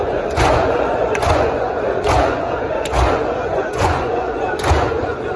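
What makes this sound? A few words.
chest-beating crowd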